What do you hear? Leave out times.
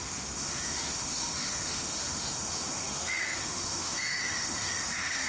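Harsh, cawing bird calls.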